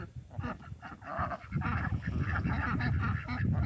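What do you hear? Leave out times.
A flock of ducks quacking.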